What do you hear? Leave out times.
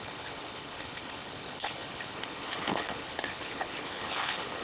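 A steady, high-pitched chorus of insects trilling.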